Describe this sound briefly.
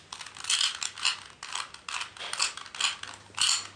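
A plastic 2x2 Rubik's cube being turned by hand, its layers clicking and clacking as they rotate.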